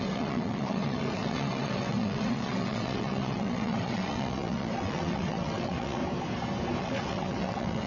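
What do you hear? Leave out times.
Industrial paper shredder running under load, its rotor cutting paper as the shreds pour out of the cutting chamber. It makes a loud, steady mechanical drone with a continuous grinding noise.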